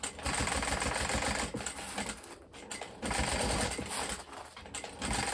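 Sewing machine stitching in two runs with a short pause in between, topstitching along the edge of a fabric clutch bag.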